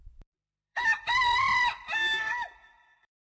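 A rooster crowing once, loud and clear, starting about half a second in: a short opening note, a long held note, then a dropping final note that dies away about two and a half seconds in.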